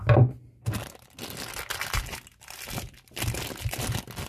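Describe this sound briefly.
Scattered small clicks and taps of a plastic model airliner and its stand being handled and fitted together.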